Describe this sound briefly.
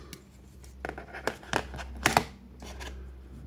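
Stainless steel Daicamping and Leatherman multitools being handled: a scattered series of light metal clicks and clacks.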